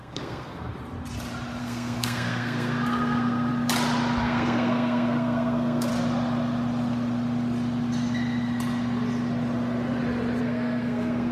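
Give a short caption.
Badminton rackets striking a shuttlecock in rallies: sharp smacks at irregular intervals, several in quick succession at times.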